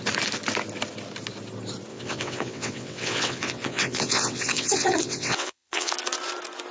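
Tent fabric rustling and crinkling as a tent is pitched, with scattered light clicks and knocks of tent poles and footsteps on dry grass; one sharper knock about four and a half seconds in.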